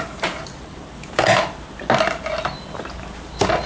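Watercolour painting materials being handled at the work table: about four separate light clicks and knocks, spread out.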